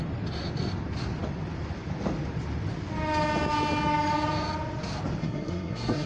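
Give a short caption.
Train running, heard from aboard, with a steady rumble and rail clatter.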